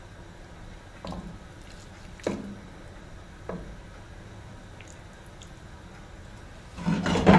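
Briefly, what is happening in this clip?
Wooden spatula scraping and tapping soft potato-and-cauliflower curry against a glass plate in scattered light knocks.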